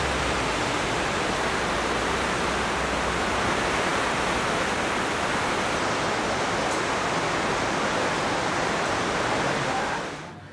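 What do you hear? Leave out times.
Steady, loud rushing of a river in flood, an even full-range roar.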